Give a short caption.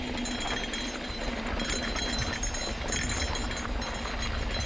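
Trek Roscoe 8 hardtail mountain bike being ridden down a dirt trail: the tyres rumble and the bike rattles over the ground, mixed with wind rushing over the camera microphone.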